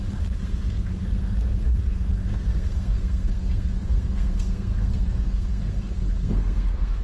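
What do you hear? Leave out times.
Steady hum of a running machine under a rushing noise.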